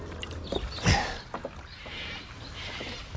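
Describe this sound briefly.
Kayak being paddled on a flowing river.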